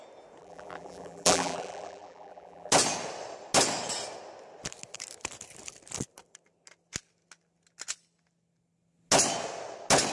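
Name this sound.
pistol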